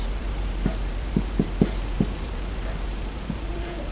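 Marker writing on a whiteboard: faint squeaks and quick taps of the felt tip as strokes are drawn, bunched between about one and two and a half seconds in.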